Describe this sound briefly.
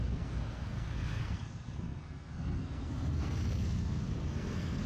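Ride noise from inside an open-sided shuttle cart moving along a town street: the cart running, with the steady low noise of wind and road and passing traffic.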